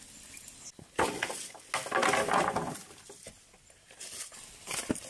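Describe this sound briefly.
Dry twigs and brushwood rustling and snapping as they are handled and fed into a wood fire.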